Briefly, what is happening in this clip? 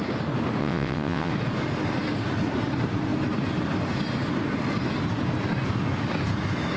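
Intermodal freight train's double-stack container cars and trailer flatcars rolling past close by: a steady wheel-on-rail rumble with the clacking of wheels on the track.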